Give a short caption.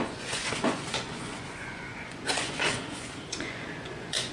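Pages of a paperback guidebook being flipped and handled: a string of short, sharp paper rustles and crackles, irregular.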